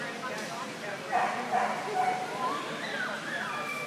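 A dog giving several short, high calls that slide up and down in pitch, starting about a second in, over background chatter.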